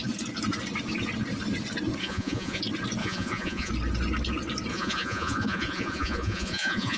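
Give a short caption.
Pot of chopped squash simmering with a steady watery bubbling while fried onions are pushed off a frying pan into it with a spatula.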